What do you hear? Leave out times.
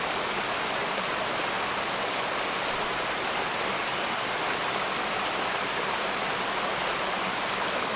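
Shallow rocky forest stream running steadily, water rushing and splashing over stones and a small cascade.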